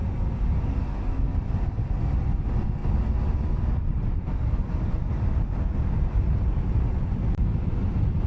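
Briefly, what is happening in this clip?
Motorcycle engine accelerating.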